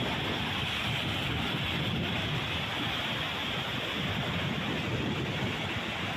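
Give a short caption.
Small waves breaking and washing up a sandy shore, with strong wind buffeting the microphone.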